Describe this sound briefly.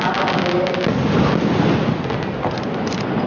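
Aerial firework shells bursting overhead: repeated sharp bangs at uneven intervals, a dozen or more, over a continuous noisy rush.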